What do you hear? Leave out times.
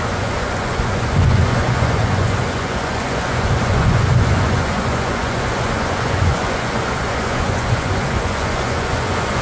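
Steady summer rain falling on pecan trees and grass, an even hiss throughout.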